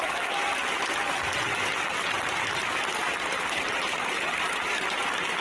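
Stadium crowd applauding: dense, steady clapping that eases off slightly toward the end.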